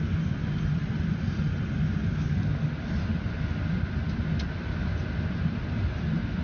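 Steady low roar of jet engines and rushing air heard inside an airliner cabin on the landing approach, with a faint steady high tone running through it.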